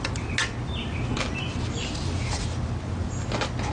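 Oil dipstick tube being worked into its bore in the engine: light knocks and scrapes of metal parts being handled, with one sharp click about half a second in.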